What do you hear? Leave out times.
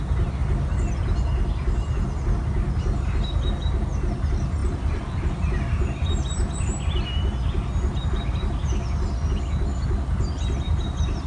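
Small songbirds chirping and calling on and off throughout, over a steady low rumble.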